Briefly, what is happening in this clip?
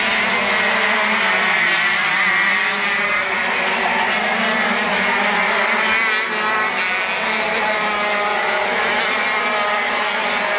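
Several racing kart engines running at high revs together, their overlapping pitches rising and falling continuously as the karts accelerate and lift through the corners.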